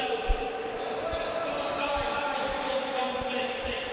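Ice hockey rink sound: a sharp thud of the puck against the boards about half a second in, then lighter knocks of play on the ice, over a steady hum of crowd voices.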